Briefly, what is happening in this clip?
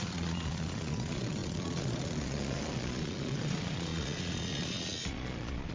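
Several chopper motorcycle engines running and revving as the bikes pull away and ride past.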